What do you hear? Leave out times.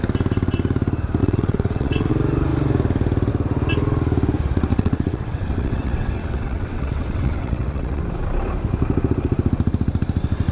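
Motorcycle engine and exhaust running under way, heard close up from the rider's own bike.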